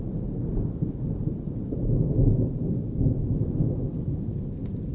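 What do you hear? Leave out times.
Thunderstorm: thunder rumbling over rain.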